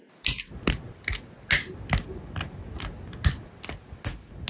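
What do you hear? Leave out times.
LEGO plastic pieces handled and pressed onto a plate, making sharp clicks.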